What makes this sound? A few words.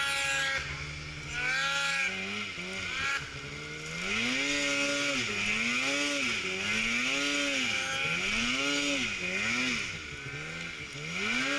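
snowmobile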